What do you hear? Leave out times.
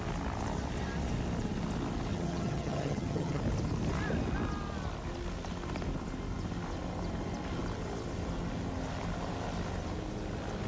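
Mi-8 military helicopter in flight: the loud, steady din of its twin turboshaft engines and main rotor.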